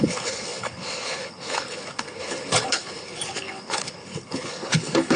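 Footsteps and handling noise from someone moving across grass with a hand-held camera: scattered light clicks and knocks, one sharper about three seconds in and a louder cluster near the end.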